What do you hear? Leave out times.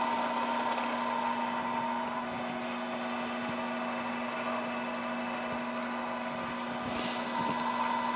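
Sherline vertical mill running.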